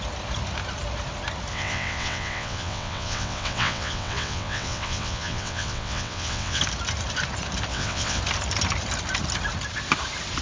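Hoofbeats of a pair of horses trotting on grass while pulling a carriage, faint at first and getting louder as they pass close near the end. A brief high tone sounds about one and a half seconds in.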